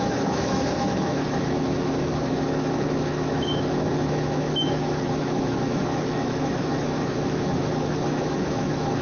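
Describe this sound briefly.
Haas TM-1P CNC mill running with a steady mechanical hum made of several held tones, and a few short high beeps from its control keypad.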